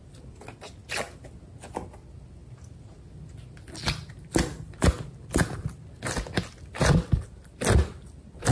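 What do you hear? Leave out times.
Glossy slime being stretched, twisted and squeezed by hand, giving sharp clicks and pops in quick flurries.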